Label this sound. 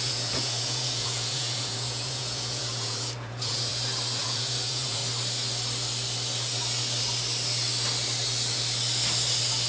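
spray can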